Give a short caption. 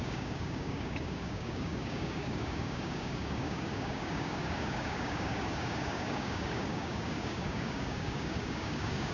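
Sea surf breaking and washing onto a pebble beach: a steady rush of waves that swells a little now and then.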